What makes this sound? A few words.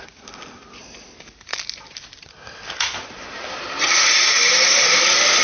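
sandpaper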